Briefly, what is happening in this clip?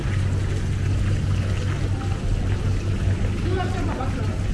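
Outdoor ambience.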